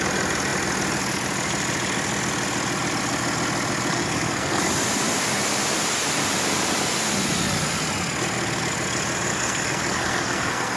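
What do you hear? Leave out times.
Detroit Diesel Series 60 12.7-litre inline-six diesel engine idling steadily, with the engine fan turning.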